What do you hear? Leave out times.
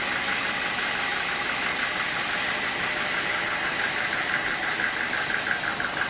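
Homemade sawmill machine running steadily with a fast, even pulsing.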